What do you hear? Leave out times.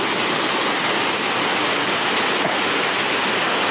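Fast river rapids rushing over boulders in whitewater: a steady, unbroken rush of water.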